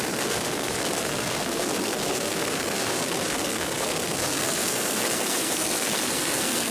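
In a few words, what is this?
rocket engine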